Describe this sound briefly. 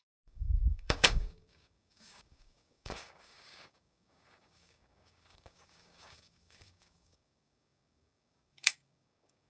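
Hand tool worked in back-and-forth strokes against a hard workpiece.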